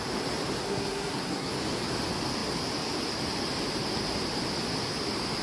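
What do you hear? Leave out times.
Muddy floodwater rushing steadily through the breach of a washed-out highway, a continuous torrent of water.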